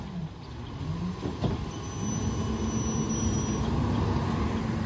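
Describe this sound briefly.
Autocar McNeilus rear-loader garbage truck's engine running steadily.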